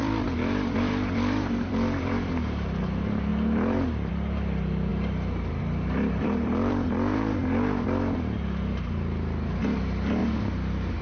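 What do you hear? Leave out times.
ATV engine revving hard and repeatedly, its pitch swinging up and down as the wheels spin and fling mud.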